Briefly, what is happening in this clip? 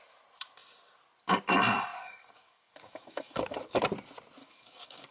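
Small clicks and handling noises of fingers fitting a micro SD card into a Raspberry Pi's card slot among its wires.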